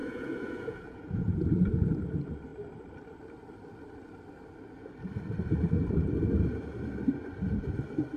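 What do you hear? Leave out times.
Underwater sound from a scuba diver's regulator.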